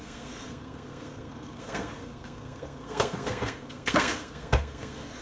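Cardboard shipping box being handled and opened: several short scrapes and rustles of cardboard as the box is turned on the counter and its flaps are pulled open. A sharp knock with a low thump comes about four and a half seconds in.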